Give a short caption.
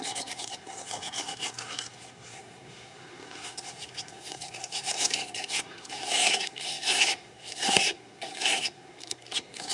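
Small wire brush scrubbing corrosion off a battery cable terminal: quick, irregular scraping strokes of wire bristles on metal.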